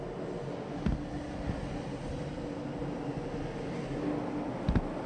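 Steady industrial drone of shipyard machinery with a faint steady hum, and a few short knocks, one about a second in and two near the end.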